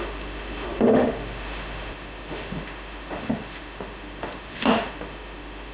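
Tableware sounds: a ceramic bowl knocks down onto the table about a second in, then lighter taps and clinks of forks against ceramic bowls as salad is tossed and pasta is forked, with one sharper clink about four and a half seconds in.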